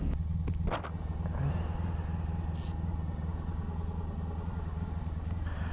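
Honda ST1100 Pan European's V4 engine idling steadily at an even pitch, with a sharp click about half a second in.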